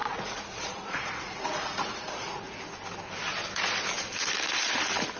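Crumpled brown kraft packing paper crinkling and rustling as hands pull it out of a cardboard shipping box: faint handling noises at first, then loud crinkling from a little before four seconds in.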